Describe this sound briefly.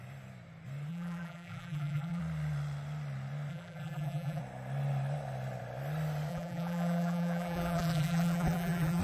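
Off-road vehicle's engine running unevenly under load, its revs rising and falling.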